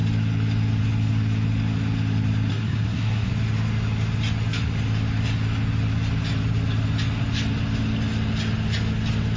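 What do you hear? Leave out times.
New Holland Clayson 8060 combine harvester's diesel engine running steadily under load while it cuts rice.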